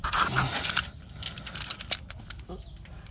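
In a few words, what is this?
ratchet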